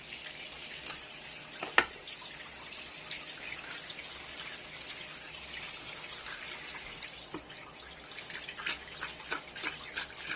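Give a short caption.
Tap water running from a flexible hose into the opened belly of a striped jack, splashing as fingers wash out the blood and guts.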